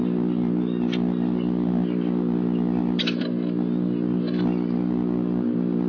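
Loud, steady electrical hum from the nest-box camera's audio, with a few short scratches and clicks from the bluebird moving in the wooden box. The sharpest scratch comes about two and a half seconds in, as the bird leaves.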